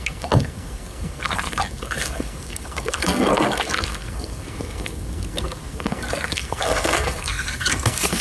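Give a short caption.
Kayak paddle strokes in calm water.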